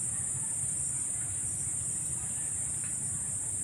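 Crickets chirring in a steady, unbroken high-pitched chorus.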